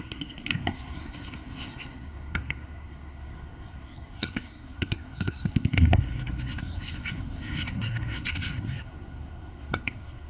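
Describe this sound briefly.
Male capercaillie displaying: runs of dry clicks and dense rasping clusters.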